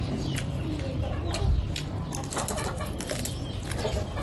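Close-up eating sounds: a string of small clicks and crackles as dried salted fish is pulled apart by hand and chewed, thickest around the middle.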